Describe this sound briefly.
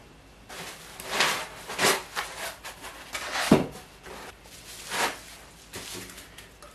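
Packing material being handled and pulled apart: rustling and scraping of foam, cardboard and bubble wrap, with several knocks.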